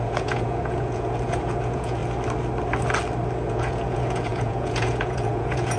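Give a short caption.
Light, scattered clicks and rattles of a chainsaw's saw chain being pulled off the sprocket and handled, with a few quick clusters of clicks, over a steady low hum.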